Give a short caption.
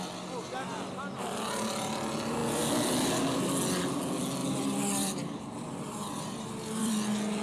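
Racing car engines revving and passing, rising and falling in pitch in several waves, with voices around them.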